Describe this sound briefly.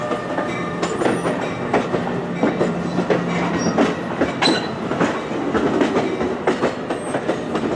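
New Jersey Transit train, an ALP-46 electric locomotive with bi-level coaches, passing close by at speed.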